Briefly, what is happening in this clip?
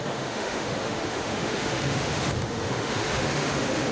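Rough, choppy sea washing and breaking around a small boat, with wind blowing across the microphone.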